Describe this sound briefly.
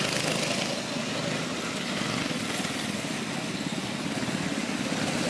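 A small engine, likely a go-kart's, running steadily under the indistinct voices of people talking, with a constant hiss over it all.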